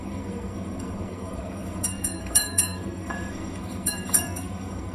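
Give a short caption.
A steel kitchen knife clinking against the rim of a glass bowl while mango pulp is sliced off peeled mangoes: short ringing clinks in small clusters, with pauses between them, over a steady low hum.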